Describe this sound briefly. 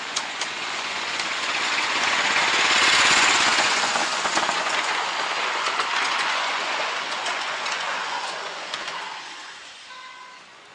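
Petrol-engined miniature railway locomotive, a model of a Class 35 Hymek, sounds two short horn toots.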